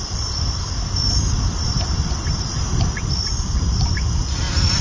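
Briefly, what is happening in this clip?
Insects chirping in a steady, high, pulsing trill.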